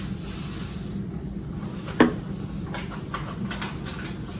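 A plastic bottle and plastic cups handled on a hard countertop: one sharp knock about two seconds in as the bottle is set down, then a few faint light clicks, over a low steady hum.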